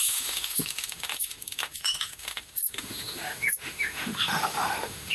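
Wooden spatula stirring a thick chickpea curry in a pan, with irregular wet scrapes and clicks against the pan.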